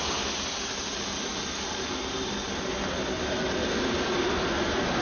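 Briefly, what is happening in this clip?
Cobrasma/Francorail 900-series electric metro train pulling into the station: a steady rush of wheels on rail with a faint whine, slowly getting louder as it approaches.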